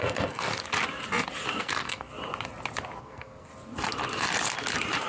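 Clear plastic toy bag crinkling and rustling as hands handle it and pull it open, in bursts with a lull of about a second and a half in the middle.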